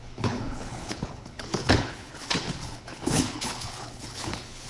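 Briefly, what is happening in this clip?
A cardboard shipping box being cut and opened by hand: repeated knocks and scrapes of cardboard and flaps.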